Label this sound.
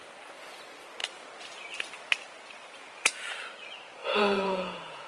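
man's voice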